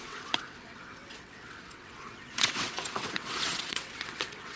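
A hand cast of a weighted fishing line: a few light clicks, then about two and a half seconds in a rushing swish of about a second and a half as the line is thrown out.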